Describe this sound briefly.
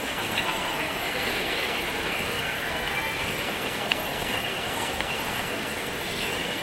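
Steady background hubbub with faint, indistinct voices and no distinct events.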